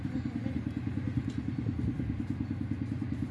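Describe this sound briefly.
An engine running steadily at a constant speed, a fast, even low throb.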